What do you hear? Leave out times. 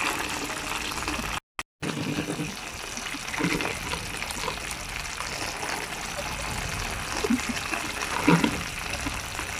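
Fish and chayote stew simmering gently in its broth in a pan.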